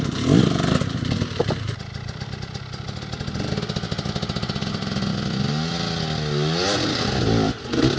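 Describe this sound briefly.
KTM enduro motorcycle engines revving in short, repeated bursts, rising and falling in pitch, as the bikes are ridden slowly up a rocky gully. Clatter from the bikes and tyres striking rocks comes between the bursts.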